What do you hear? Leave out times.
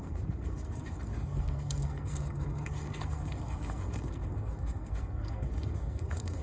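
A litter of one-month-old puppies nursing from their mother dog: scattered short wet clicks of suckling over a steady low rumble.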